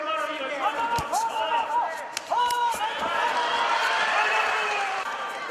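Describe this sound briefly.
Several voices shouting over one another at ringside during a kickboxing bout, broken by a few sharp smacks of strikes landing.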